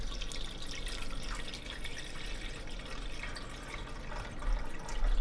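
Water poured in an uneven splashing trickle from a glass measuring cup into a stainless steel saucepan around a standing can of condensed milk, filling the pan partway up the can's sides.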